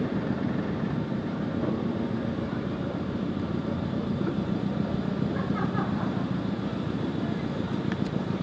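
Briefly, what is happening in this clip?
Former Nankai 2200 series electric train, moved with the small electric locomotive Deki 3, rolling slowly along yard track.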